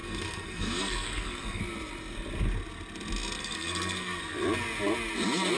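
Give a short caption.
Dirt bike engine revving up and down over and over as the throttle is worked on a rough trail, with the clatter of the bike over the ground.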